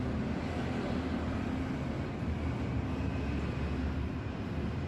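A steady low engine rumble with a hiss over it.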